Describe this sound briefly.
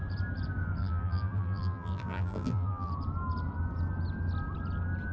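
Emergency-vehicle siren wailing.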